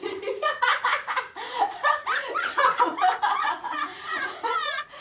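Hearty laughter from a woman and a man, loud and rapid, cutting off suddenly near the end.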